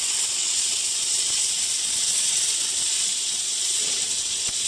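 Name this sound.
welding arc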